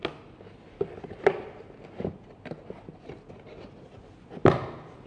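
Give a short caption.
Unboxing handling sounds: irregular light knocks, taps and rubs of cardboard packaging and parts against a glass tabletop.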